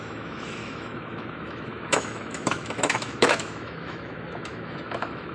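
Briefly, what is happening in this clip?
Small metal hand shovel scraping and knocking in sand as a truck-bed sand load is levelled.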